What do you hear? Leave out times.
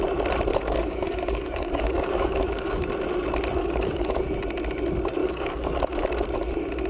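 Mountain bike riding along a dry dirt singletrack: steady rushing wind over the camera microphone with tyre rumble and a constant patter of small knocks and rattles from the bike over the rough trail.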